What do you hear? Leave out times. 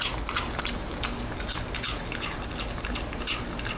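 Cocker spaniel biting and chewing crisp apple, a quick run of wet crunches.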